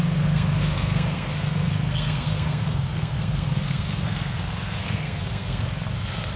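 Outdoor ambience: a steady low hum with a short high chirp repeating about once a second, and a single sharp click right at the start.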